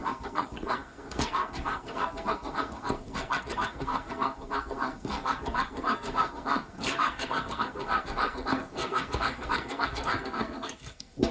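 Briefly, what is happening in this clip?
A coin scraping the scratch-off coating from a paper scratchcard in rapid, repeated short strokes, faint.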